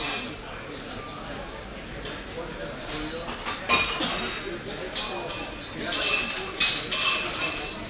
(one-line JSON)
{"title": "cologne, wallrafplatz, restaurant campi", "date": "2008-07-08 16:18:00", "description": "miitagsbetrieb in der gastronomie, kafeemaschine und kleines tassenkonzert\nsoundmap nrw: social ambiences/ listen to the people - in & outdoor nearfield recordings, listen to the people", "latitude": "50.94", "longitude": "6.96", "altitude": "63", "timezone": "Europe/Berlin"}